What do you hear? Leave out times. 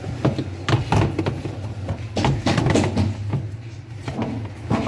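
Plastic parts of a semi-automatic washing machine being handled while its drain seal is fitted: irregular knocks, clicks and rubbing, over a steady low hum.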